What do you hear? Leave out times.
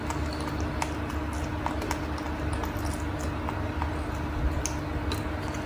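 Soft, irregular small clicks and smacks of a baby macaque chewing and eating noodles with its fingers, over a steady low hum.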